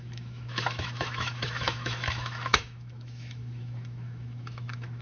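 Eggs being cracked on the rim of a stainless steel pot and emptied in: a busy run of clicks and scraping for about two seconds, ending in one sharp knock about two and a half seconds in, over a steady low hum.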